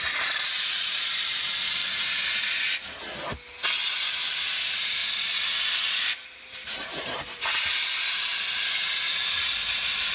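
Steam cleaner's jet hissing hard onto car carpet in three long blasts of about three seconds each. Twice the hiss drops away for about a second, leaving a quieter steady hum.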